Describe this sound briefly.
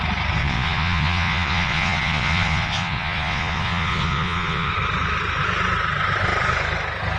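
Compact tractor's engine running steadily while plowing, a constant low hum that rises and falls slightly.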